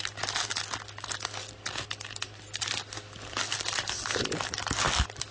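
Clear plastic sticker bag crinkling and crackling as fingers pull at its tightly glued seal, with a sharper crackle about four and a half seconds in.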